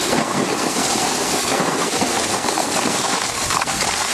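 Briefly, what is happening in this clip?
Steady, loud rushing wind on the microphone mixed with the grainy scrape of riding over hard-packed, icy snow while moving downhill.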